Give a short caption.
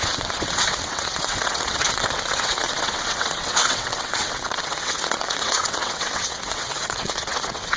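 Steady rain, with many single drops tapping sharply close by.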